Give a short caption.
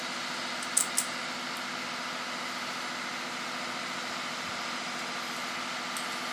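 Steady machine hum with several held tones, like a fan or other motor running in a workshop.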